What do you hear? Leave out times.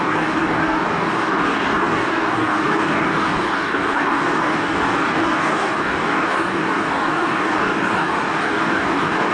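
Mitsubishi Fuso Rosa minibus (TPG-BE640GSAJ) running on its route, heard from on board: a steady diesel engine drone under road and cabin noise. A few sharp rattles or knocks from the body come through.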